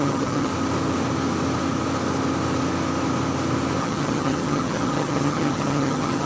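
Steady, unchanging hum and hiss with a few constant tones, with no clicks or knocks in it.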